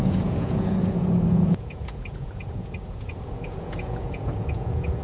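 Inside a Nissan Navara NP300's cab: a steady low drone of the vehicle underway that drops away suddenly about one and a half seconds in. It is followed by the regular ticking of the turn indicator, about three ticks a second.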